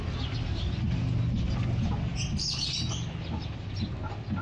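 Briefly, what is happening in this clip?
A flock of sparrows chirping in three short chattering bursts, over a steady low rumble.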